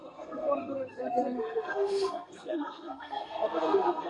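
Many voices talking and calling out over one another in a large hall: parliamentary deputies in uproar.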